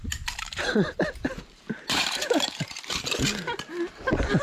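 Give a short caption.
A thin sheet of ice over a frozen puddle being cracked and broken by hand, with repeated sharp cracks and the clink of loose ice pieces.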